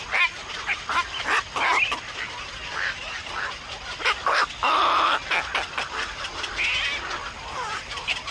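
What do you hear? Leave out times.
Black-crowned night herons calling at the nest.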